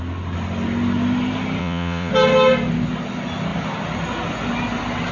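A coach's diesel engine rumbling as it draws near, growing louder, with a short double toot of a horn at one steady pitch about two and a half seconds in.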